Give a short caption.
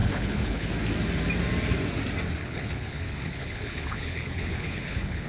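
GWR Class 165 diesel multiple unit running away down the line, its engine and wheel rumble fading steadily into the distance.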